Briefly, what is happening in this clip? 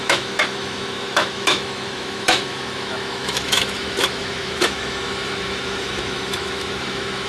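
Metal clicks and clanks of cargo roller-track fittings being flipped and latched in an aircraft cargo bay, a dozen or so sharp knocks over a steady hum.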